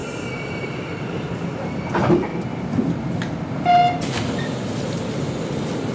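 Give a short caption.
Hanshin 1000 series electric train running on the rails as it nears its next stop, the steady whine of its Mitsubishi IGBT-VVVF traction inverter over the rumble of the wheels.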